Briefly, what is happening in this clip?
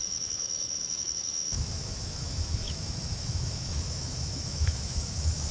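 Steady high-pitched insect chorus.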